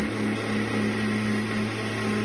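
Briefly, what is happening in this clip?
Havells Supermix NV 500 W mixer grinder's motor running steadily at speed, its blades grinding peeled garlic into paste in the steel jar.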